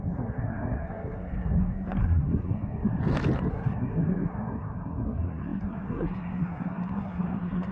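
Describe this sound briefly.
Outdoor wind noise on the microphone.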